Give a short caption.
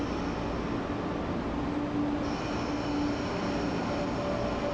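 MTR East Rail Line MLR (Metro-Cammell) electric train running slowly alongside the platform as it comes in to stop.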